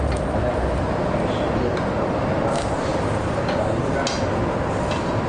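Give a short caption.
Food sizzling on a tabletop barbecue grill over a steady hum, with a few light clicks of metal tongs against the grill plate.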